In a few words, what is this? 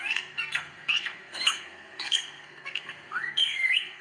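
parakeet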